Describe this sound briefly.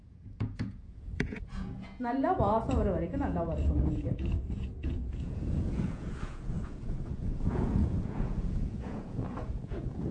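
A metal spoon clicking and scraping in a kadai.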